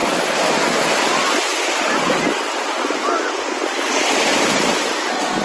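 Small waves breaking and washing up onto a sandy shore, a steady wash of surf that swells briefly about four seconds in.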